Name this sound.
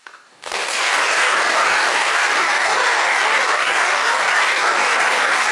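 audience applause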